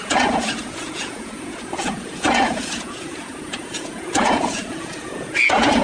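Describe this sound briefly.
Large curved knife chopping through a silver carp into steaks on a chopping block.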